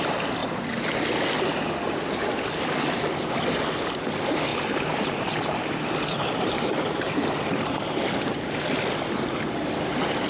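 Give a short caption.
Small waves lapping and washing onto a sandy river bank in irregular swells, with wind buffeting the microphone.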